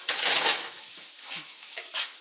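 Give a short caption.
Squid sizzling in a hot cast iron frying pan, a steady hiss that slowly dies away.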